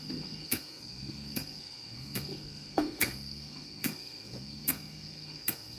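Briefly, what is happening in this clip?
Steady high-pitched insect chorus, crickets or cicadas.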